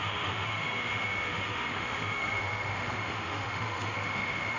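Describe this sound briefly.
HO scale model trains running on the track: a steady high whine from the small locomotive motors and gearing over a low rolling rumble from the wheels on the rails.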